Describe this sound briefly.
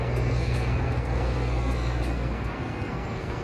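A motor vehicle engine running close by: a steady low hum under a rushing noise.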